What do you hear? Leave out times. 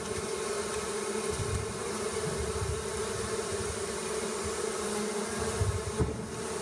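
Steady buzzing drone of a bee swarm.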